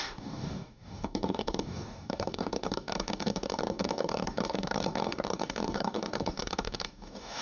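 Long fingernails rapidly tapping and scratching on a wooden tabletop, a fast, dense clatter of nail clicks. It is sparse for the first couple of seconds, gets loudest through the middle and thins out near the end.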